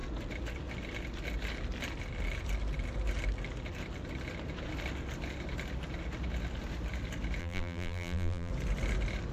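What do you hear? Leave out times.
Street noise heard from a moving bicycle: a steady low rumble of riding and passing traffic, swelling and easing with no clear single event.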